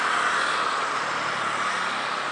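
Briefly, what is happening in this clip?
Boeing 737-800's CFM56 jet engines running at taxi power.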